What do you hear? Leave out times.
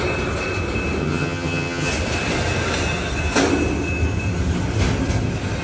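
CN intermodal freight train rolling past.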